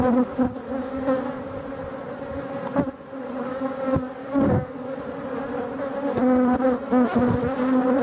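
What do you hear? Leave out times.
Honeybees buzzing steadily over an open, crowded hive, broken by sharp clicks and knocks as the wooden frames are worked with a metal frame grip.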